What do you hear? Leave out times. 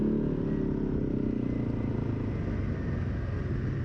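ATV engine running under way at a steady cruise, its pitch stepping up and down a few times as the rider changes speed.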